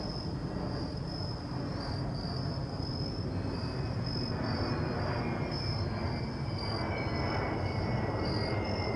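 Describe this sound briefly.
Boeing 767-300ER jet airliner flying overhead.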